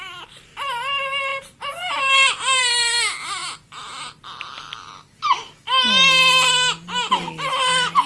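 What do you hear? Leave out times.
Newborn baby crying in a string of high, wavering wails with short breaks for breath, upset at being washed.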